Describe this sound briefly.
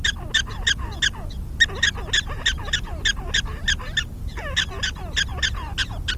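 Prairie dog alarm calls.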